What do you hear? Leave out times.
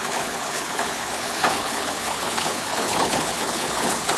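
Steady heavy rain falling outside an open window, with scattered drops tapping on nearby surfaces.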